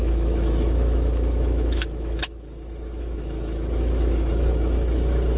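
Jeep engine idling, heard inside the cabin as a steady low rumble. A little over one and a half seconds in come two short sharp noises, after which the sound drops suddenly and builds back up over a second or so.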